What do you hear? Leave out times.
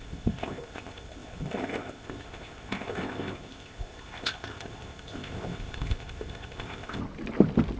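Water lapping and knocking against a small boat's hull, with scattered knocks.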